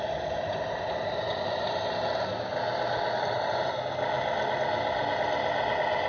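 A 1/14 scale radio-controlled Scania R440 tractor unit running as it drives and manoeuvres, giving a steady mechanical engine-like running sound with some rattle.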